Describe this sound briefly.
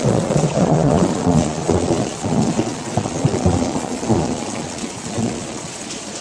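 Thunderstorm: thunder rumbling over steady rain.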